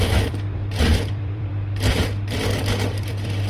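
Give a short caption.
Irregular short clicks and rustles of fabric and sewing tools being handled, over a steady low hum.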